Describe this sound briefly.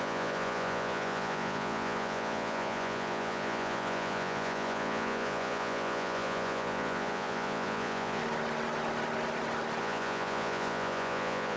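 Light aircraft's piston engine and propeller running steadily under power, heard from inside the closed cockpit canopy during aileron rolls. The engine note shifts slightly a few times.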